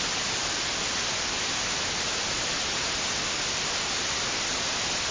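Steady white noise hiss, even in level throughout.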